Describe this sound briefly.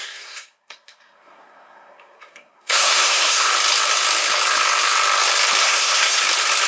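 Cordless impact wrench hammering on a front wheel's lug nuts.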